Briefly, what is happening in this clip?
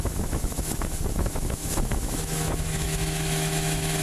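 8 hp outboard motor pushing a small Gheenoe canoe across the water, with a heavy rush of wind and water.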